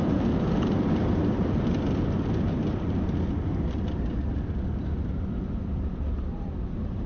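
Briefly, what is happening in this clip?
Cabin noise of an Airbus A320-family jet on its landing roll.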